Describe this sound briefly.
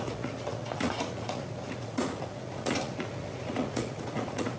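Small irregular metallic clicks and scrapes of fingers turning the knurled thumb nuts down on a Koolance CPU-370 water block's mounting screws.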